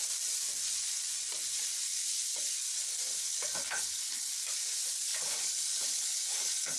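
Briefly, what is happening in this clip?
Mixed vegetables sizzling in oil in a stainless-steel saucepan, stirred with a spoon that scrapes and knocks against the pan.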